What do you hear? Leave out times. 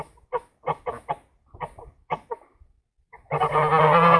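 Domestic geese honking: a run of short honks.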